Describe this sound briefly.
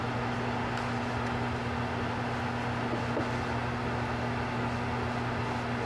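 A steady mechanical hum with a hiss, with a few light clicks.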